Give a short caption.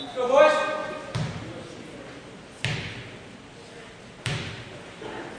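A volleyball rally in a large gym.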